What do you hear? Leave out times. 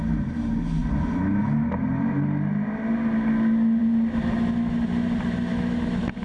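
Sea-Doo GTR 215 jet ski's supercharged three-cylinder engine and jet pump.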